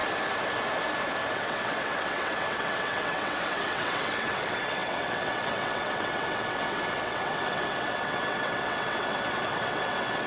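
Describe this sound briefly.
Helicopter cabin noise in fast forward flight, heard from inside the cockpit: a steady rushing drone with thin, constant high-pitched whines over it.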